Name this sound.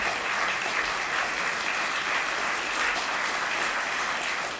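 applause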